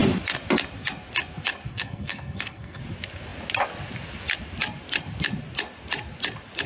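Ratchet wrench clicking steadily, about three clicks a second, as it turns out a bolt on a generator starter motor, after a knock at the start; the clicks pause briefly near the middle.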